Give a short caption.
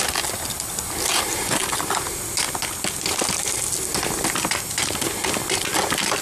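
Metal tongs and pliers scraping and tapping through packed casting sand in a steel tray, breaking it away from a freshly poured copper-alloy casting: a run of irregular clicks, scrapes and crumbles.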